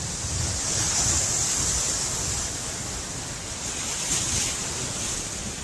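Pacific Ocean surf breaking and washing ashore, with wind buffeting the microphone; the wash of the waves swells about a second in and again about four and a half seconds in.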